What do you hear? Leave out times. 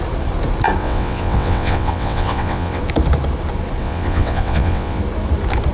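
Typing on a laptop keyboard: irregular key clicks.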